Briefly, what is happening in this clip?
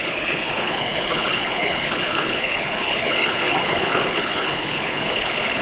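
Tamiya TT01D radio-controlled drift car's electric motor and gear drive whining over tyre noise, the pitch rising and falling with the throttle.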